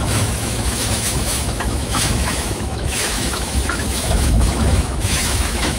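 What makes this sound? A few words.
hay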